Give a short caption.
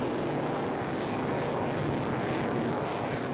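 Chengdu J-10 fighter's single AL-31FN turbofan engine, a loud, continuous jet noise with a faint whine in it as the jet manoeuvres overhead, swelling and easing slightly as it turns.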